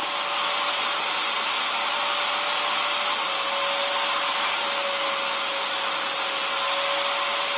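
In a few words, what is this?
carpet extractor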